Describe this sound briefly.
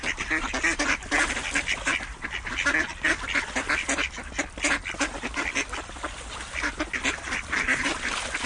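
A flock of ducks quacking continuously, with many calls overlapping.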